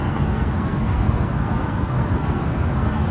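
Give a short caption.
Steady low wind rumble on the microphone, with a few faint, short bird calls.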